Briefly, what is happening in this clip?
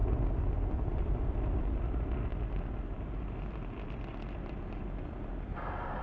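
Falcon Heavy's 27 Merlin 1D engines at full thrust on ascent, heard from the ground: a deep, noisy rumble with some crackle.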